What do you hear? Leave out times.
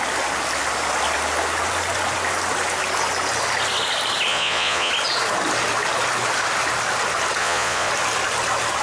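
Steady rushing of flowing river water.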